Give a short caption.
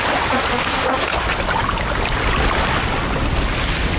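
Steady wash of surf on the shoreline.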